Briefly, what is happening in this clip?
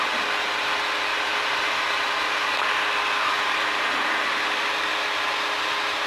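Cabin drone of a Cirrus single-engine piston airplane's engine and propeller, running steadily on final approach with flaps out.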